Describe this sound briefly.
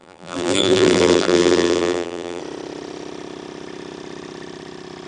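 Small engine of a floating hookah dive compressor starting up.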